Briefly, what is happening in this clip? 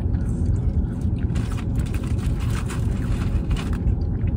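People chewing and biting fried food (waffle fries), with scattered small crunches and mouth clicks over a steady low background rumble inside a car.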